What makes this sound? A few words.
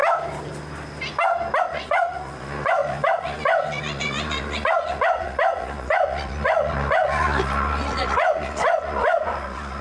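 dog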